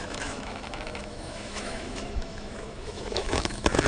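Paper towel rubbing on a plastic resin bottle as it is wiped and handled, then a quicker, louder run of clicks and scrapes near the end.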